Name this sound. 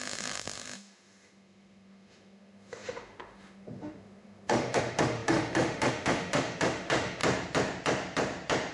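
hammer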